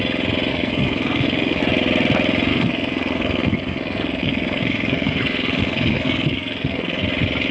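A small engine aboard a fishing boat running steadily.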